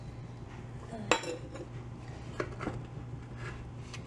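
Metal measuring cup clinking against metal kitchenware: one sharp clink about a second in, then two lighter clinks near three seconds, over a steady low hum.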